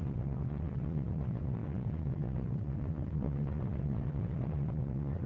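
Deep, continuous rumble of a bombing raid: bombs bursting on the ground, mixed with the drone of B-29 bomber engines, with no separate blasts standing out.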